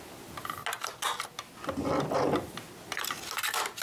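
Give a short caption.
Irregular clicks, knocks and clatter of hard plastic and metal parts being handled on a table.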